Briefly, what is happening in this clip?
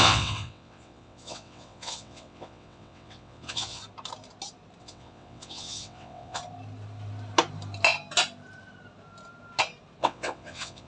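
Stainless steel pots, bowls and lids clinking and knocking as they are handled, in irregular spells of sharp clinks.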